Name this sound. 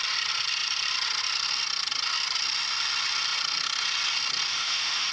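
milling machine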